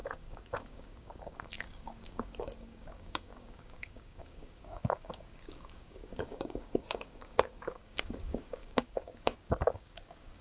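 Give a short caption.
Close-miked eating: soft, wet chewing and lip smacks of a person eating strawberry soufflé pudding with whipped cream off a spoon, with sharp little clicks scattered irregularly throughout.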